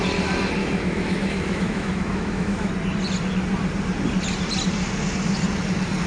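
A steady low hum under even outdoor background noise, with a few faint short high-pitched sounds in the middle and near the end.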